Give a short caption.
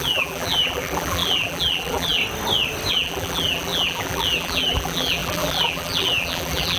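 A chorus of small songbirds chirping without a break, many short falling chirps overlapping, with chickens clucking underneath.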